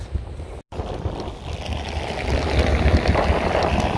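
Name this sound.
wind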